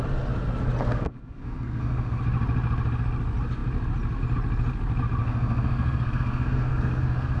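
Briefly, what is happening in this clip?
Kawasaki Versys 650's parallel-twin engine running steadily while riding a dirt track, with tyre and road noise.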